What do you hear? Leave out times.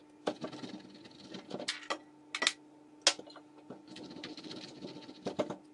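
Cheese being grated on a stainless steel box grater: rasping strokes broken by a series of sharp taps. A faint steady hum runs underneath.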